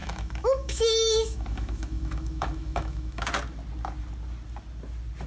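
Hands handling a plastic toy scooter and its cardboard packaging: scattered light clicks and knocks, with a short child's vocal sound about half a second in.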